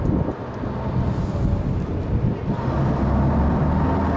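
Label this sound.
bus engine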